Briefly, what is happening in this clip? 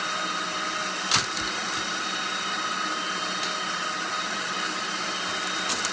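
A kitchen appliance's electric motor running steadily with an even hum, with a few short knocks and the rustle of baking paper being laid in a metal baking tray.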